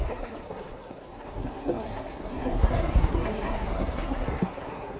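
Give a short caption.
Sea waves washing and splashing around concrete tetrapod blocks, swelling and ebbing, with wind gusting on the microphone.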